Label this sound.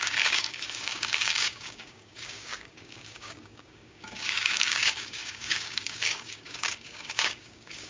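spinach leaves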